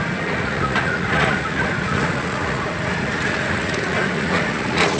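Tomorrowland PeopleMover car running along its elevated track: a steady rumble with a few clicks and knocks, the sharpest about four and a half seconds in.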